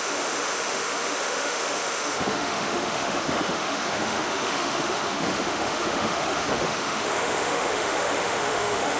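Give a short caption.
Steady roar of a KC-130J transport's running turboprop engines heard from its open cargo ramp.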